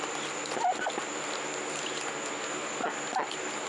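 Short bursts of a person's laughter: a pair about a second in and another pair near the end.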